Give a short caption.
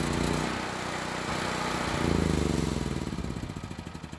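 Portable generator's engine started by its electric starter.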